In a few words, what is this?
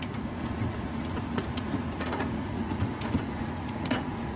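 computer case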